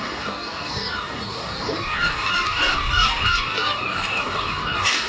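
Seabird colony calling from the cliffs: many birds crying at once in short, overlapping calls. The chorus grows busier about two seconds in.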